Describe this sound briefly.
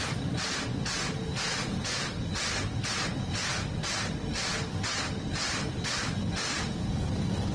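Steam locomotive working.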